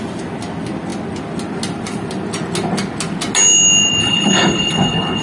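Mechanical timer of a Gemini electric toaster oven ticking rapidly and evenly, then its bell rings once a little under three and a half seconds in, the ring dying away over about two seconds: the timer has run out.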